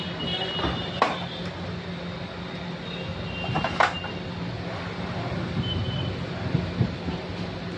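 Sharp plastic clicks and knocks from hands handling an opened inkjet printer, the loudest about four seconds in, over a steady low hum.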